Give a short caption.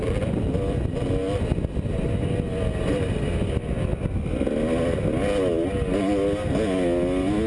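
Motocross dirt bike engine revving up and down again and again as the rider accelerates, shifts and rolls off the throttle around the track, heard close up from the rider's helmet.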